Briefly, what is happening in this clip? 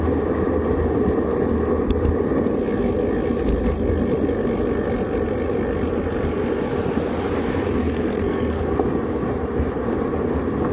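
Steady rush of wind and road noise while riding a road bike, picked up by the bike-mounted camera's microphone.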